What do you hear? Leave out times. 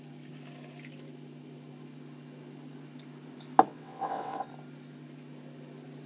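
Filtered solution dripping faintly through a paper filter into a glass beaker over a steady low hum.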